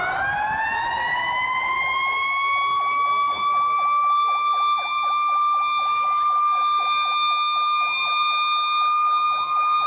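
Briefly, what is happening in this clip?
Federal Q mechanical siren on a fire truck winding up slowly to a steady high wail.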